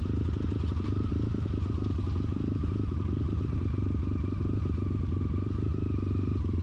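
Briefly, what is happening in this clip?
Trail motorcycle engine running steadily while riding.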